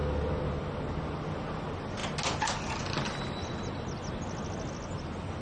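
A few sharp clicks or knocks, close together, a little over two seconds in, over a faint low hum.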